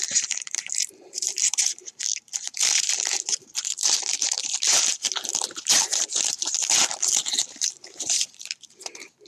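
Trading-card pack wrapper crinkling and tearing in the hands, in a run of sharp, irregular crackles that are loudest in the middle and thin out near the end.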